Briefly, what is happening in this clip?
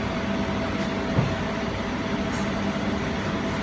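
Jewelry laser welding machine running with a steady humming drone.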